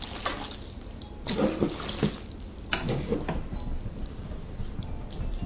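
Saucy instant black-bean noodles being lifted and stirred with metal tongs in a pan: wet, slippery squelching and dripping in short bursts, with light clicks of the tongs.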